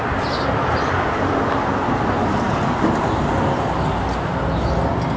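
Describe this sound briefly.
MBTA commuter rail train approaching, a steady rumble and rushing noise from the tracks.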